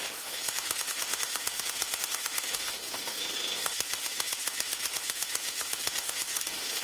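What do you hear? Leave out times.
Mechanical power hammer rapidly pounding a red-hot steel bar between its dies.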